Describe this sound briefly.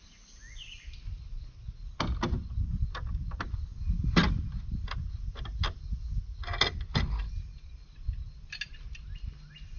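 Small birds chirping again and again over a low rumbling noise.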